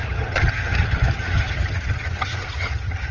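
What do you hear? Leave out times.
Sliding down a ski slope: edges hissing and scraping over the snow in repeated surges, with wind rumbling on the camera microphone.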